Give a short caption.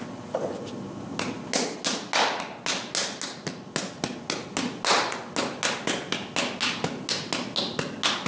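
Hands patting and slapping a lump of wet stoneware clay.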